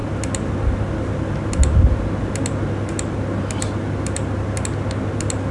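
Computer mouse clicking, a string of sharp clicks that mostly come in quick pairs, spread over a few seconds, as checkboxes are ticked and unticked. A faint steady low hum lies underneath, with one dull thump about two seconds in.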